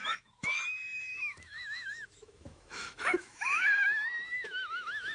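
A man's uncontrollable laughing fit: high-pitched, wheezing squeals of laughter with a wavering pitch, one about half a second in and a longer one in the second half, broken by short gasps for breath.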